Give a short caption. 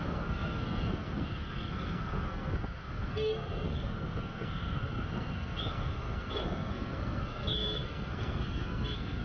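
Steady rumble of road and traffic noise heard from a motorcycle riding through city traffic.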